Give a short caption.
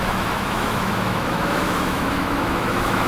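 Engines running under a steady wash of motor and water noise.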